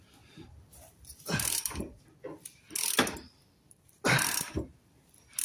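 Hand ratchet wrench clicking through four strokes, about one every second and a half, winding a bolt that presses a rear lower shock absorber bush out through a socket.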